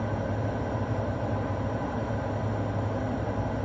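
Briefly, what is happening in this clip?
Diesel truck engine held at a steady fast idle of about 1300 RPM, running the air compressor to build brake air pressure toward 120 psi.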